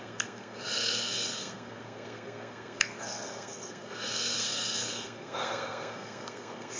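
Close-up eating mouth sounds: two drawn-out airy sucks of about a second each, with a few sharp lip and tongue clicks between them.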